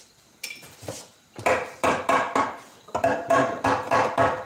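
Hand hammer striking on a wooden workpiece in quick, even blows, about four a second, each with a short metallic ring. A few light taps come first, and the hammering starts about one and a half seconds in.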